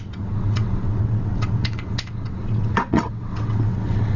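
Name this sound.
mixing bowl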